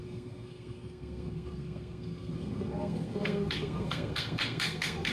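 Rapid, even slapping of palms pressed together, chopping on a bare shoulder in a hilot massage, about five strikes a second, starting about three seconds in, over a low steady hum.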